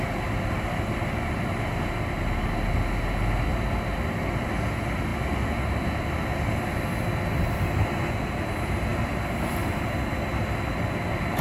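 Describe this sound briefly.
Siemens Taurus electric locomotive standing with its pantograph up, its cooling fans and power equipment running with a steady hum and a few faint steady high tones.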